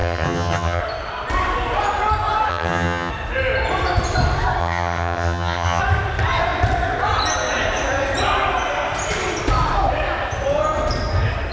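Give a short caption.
Dodgeballs being thrown and bouncing on a wooden gym floor, many sharp hits scattered throughout, mixed with players' shouts and chatter echoing in a large gymnasium.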